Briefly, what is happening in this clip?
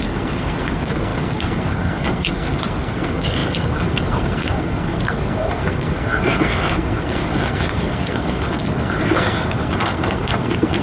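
Eating by hand from a banana leaf: fingers squelching and mixing biryani rice on the leaf, with chewing and mouth sounds. Many small scattered clicks.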